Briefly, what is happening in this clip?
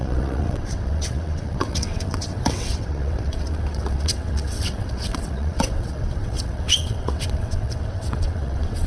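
Tennis rally: the sharp pops of racquets striking the ball and the ball bouncing on the hard court.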